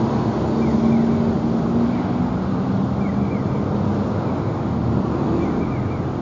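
Steady low vehicle engine rumble with a faint wavering hum, and no sudden events.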